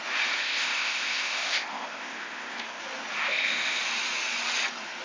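A person blowing on a chopstickful of hot ramen noodles to cool them: two long, breathy blows, each about a second and a half, with a pause between.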